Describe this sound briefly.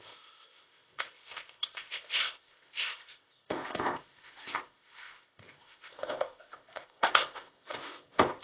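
Scattered knocks, clicks and clatter of tools and a wooden guitar body being handled and set down on a workbench, with no power tool running.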